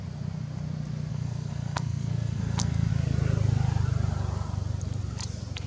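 A motor vehicle passing: a low rumble that builds to its loudest about three and a half seconds in and then fades, with a few sharp clicks over it. The sound cuts off abruptly just before the end.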